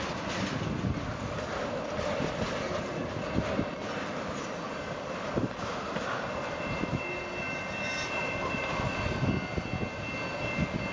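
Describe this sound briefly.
Freight train of tank cars rolling past close by, wheels clicking and knocking over the rail joints.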